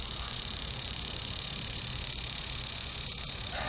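Impact lawn sprinkler running: a steady hiss of its water jet that grows louder as the jet swings around, with a fine regular ticking from the sprinkler head.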